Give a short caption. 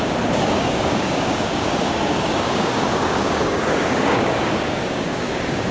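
Ocean surf breaking and washing up a sandy beach.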